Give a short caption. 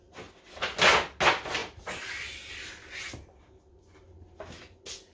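Sheets of paper rustling and sliding as they are handled on a countertop, with a hand rubbing across the counter: several short rustles.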